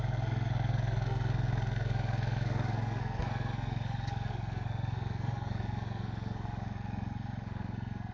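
1967 Cub Cadet 122 garden tractor's single-cylinder Kohler engine running steadily under a front loader, easing a little in level in the second half. A single faint knock comes about three seconds in.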